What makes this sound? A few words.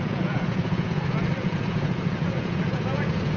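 go-kart engine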